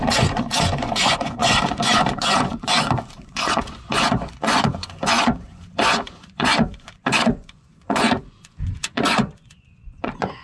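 Ratchet wrench clicking in quick strokes as a battery terminal clamp nut is tightened, about three to four clicks a second; the strokes slow and thin out and stop about nine and a half seconds in, with a couple of single clicks near the end.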